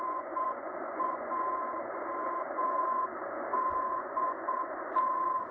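Morse code (CW) signal on 4251 kHz, received on a Tecsun H-501x shortwave radio set to upper sideband. It comes out of the speaker as a steady beep keyed on and off over band hiss. It spells the call NJDM once: dash-dot, dot-dash-dash-dash, dash-dot-dot, dash-dash.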